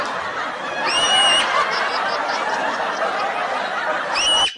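People snickering and chuckling, with two short, high squeaks: one about a second in and one near the end.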